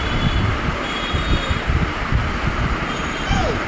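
Steady rumbling background noise with faint, high, thin beeping tones that come and go.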